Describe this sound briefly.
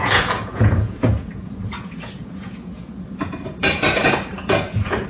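Kitchen clatter: pots, dishes and utensils knocked and clinked.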